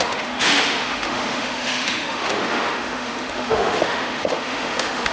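Scattered clicks, scrapes and light knocks of a screwdriver and plastic wire connectors being worked on the hard plastic body and motor gearbox of a children's electric ride-on buggy, over steady background noise.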